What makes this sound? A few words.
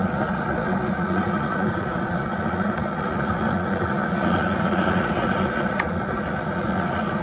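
motor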